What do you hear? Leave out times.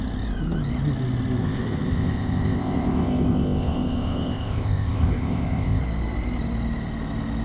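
Triumph Tiger 800's three-cylinder engine running on a steep, twisting climb, the revs rising and easing off again and again through the bends.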